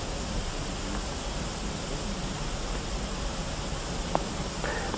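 Steady hiss with a low hum underneath, the recording's own background noise, with a faint tick about four seconds in.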